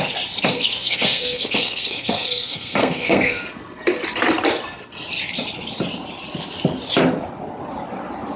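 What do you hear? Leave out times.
1000-grit wet sandpaper rubbed by hand back and forth over a plastic headlight lens, a scratchy hiss in repeated strokes, with frequent sharp clicks and knocks.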